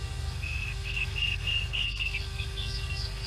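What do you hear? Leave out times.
Wild birds calling.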